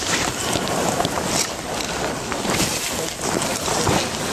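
Rustling and brushing of clothing and forest undergrowth as a player moves, with many small crackles and snaps and one dull knock about four seconds in.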